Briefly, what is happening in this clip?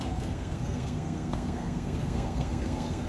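Outdoor city ambience: a steady low rumble of traffic with indistinct voices of people around.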